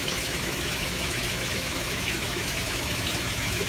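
Steady running water from an aquaponics system's water flow, an even rush without a break.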